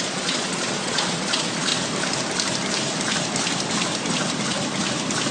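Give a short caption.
High-speed box overwrapping machine running, wrapping boxes in cellophane (BOPP film): a steady mechanical clatter of rapid, regular clicks.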